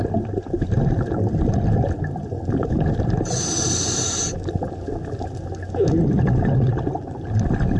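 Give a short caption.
A scuba diver breathing through a regulator underwater.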